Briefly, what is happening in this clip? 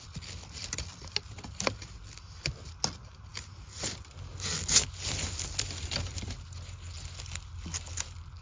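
Dry bamboo leaf litter crackling and rustling, with scrapes and sharp clicks of a metal digging bar and knife as a bamboo shoot is dug out and cut from the soil.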